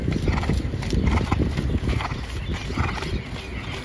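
Racehorse trotting on a wet, muddy dirt track: a steady run of hoofbeats, about four a second.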